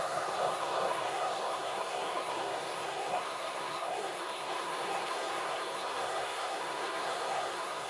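Handheld gas torch burning steadily with a continuous hiss, its flame scorching a wooden axe handle to darken it.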